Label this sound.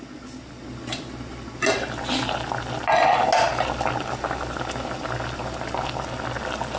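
boiling pot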